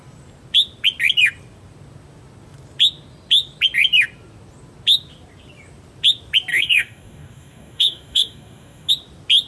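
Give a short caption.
Red-whiskered bulbul giving its flock call.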